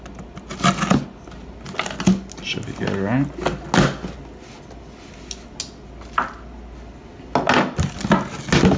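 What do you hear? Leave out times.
A cardboard shipping box being cut open and unpacked: a knife slitting the packing tape, the flaps pulled open, and packing paper crinkling and tearing. It comes as an irregular run of scrapes, rustles and sharp knocks.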